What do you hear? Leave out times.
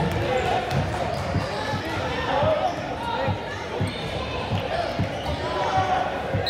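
Basketball game sounds in a gymnasium: a ball bouncing on the hardwood floor and short sneaker squeaks, under indistinct chatter from players and spectators, all echoing in the hall.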